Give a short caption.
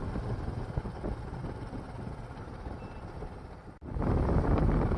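Wind buffeting the microphone over the rumble of a vehicle moving along a road.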